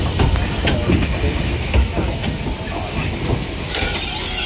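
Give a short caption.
Steam hissing from the standing BR Standard Class 4 2-6-4 tank locomotive 80151.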